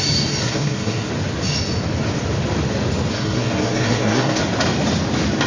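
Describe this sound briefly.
Freight train cars rolling past with a steady low rumble.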